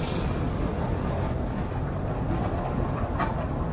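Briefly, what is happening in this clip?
A moving car's steady road and engine noise, tyres running on the road surface.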